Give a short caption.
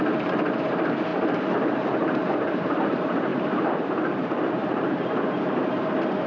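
TEM2 diesel shunting locomotive hauling the Soyuz rocket on its rail transporter: a steady rumble of engine and rolling railcar wheels, with a thin steady whine over it.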